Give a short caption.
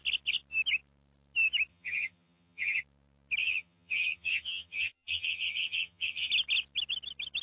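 Songbird singing: bursts of rapid trilled chirps, repeated again and again with short pauses, over a faint steady low hum.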